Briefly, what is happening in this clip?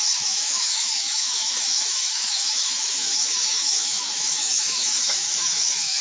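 Paint spray gun on a long extension wand hissing steadily as it sprays roof paint onto the tiles.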